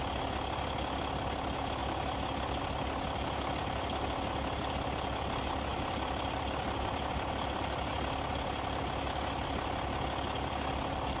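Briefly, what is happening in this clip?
An engine idling: an even drone that does not change.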